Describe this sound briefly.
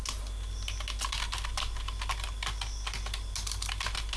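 Typing on a computer keyboard: runs of quick key clicks with short pauses between them, over a steady low hum.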